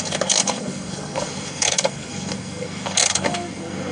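Hand ratchet with a 14 mm socket clicking in short bursts, four of them spread through the few seconds, as it is worked back and forth to tighten an oil pan drain plug.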